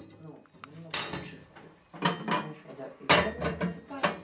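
Repeated metal clanks and scrapes at a stove being loaded and lit, as tools and fuel knock against its metal parts, in several separate clatters about a second apart.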